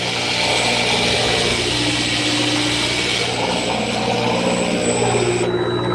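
A fishing boat's engine running steadily at idle, a constant low hum. A high hiss over it cuts off suddenly near the end.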